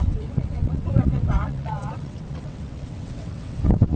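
Wind buffeting the camera microphone in a steady low rumble, with a loud gust near the end. People's voices talk in the background about a second in.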